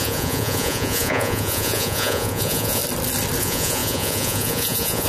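Rustling and crinkling of cardboard and bubble-wrap packaging as a product box is handled and opened, with a few sharper scrapes and taps: about a second in, again at two seconds, and near the end.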